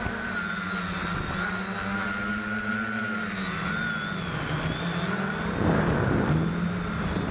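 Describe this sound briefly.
Electric motors and propellers of an SK450 quadcopter buzzing as picked up by its onboard camera, the pitch rising and falling as the throttle changes through flips and turns.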